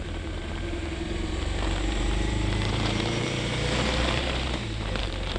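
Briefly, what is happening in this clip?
Motorway riding noise among a large group of motorcycles: a steady low engine and road drone, with engine notes gliding up and down as the bikes change speed.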